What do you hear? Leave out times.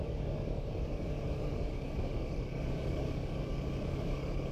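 Motorcycle ride heard from the rider's seat: the Yamaha R3's parallel-twin engine running at a steady cruise under heavy wind rush on the microphone.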